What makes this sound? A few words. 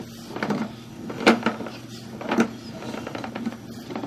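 sewer camera reel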